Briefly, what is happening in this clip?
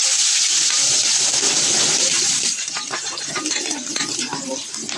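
Garlic and onion sizzling in hot oil in a stainless steel wok, with a spatula scraping and clicking against the pan as it stirs.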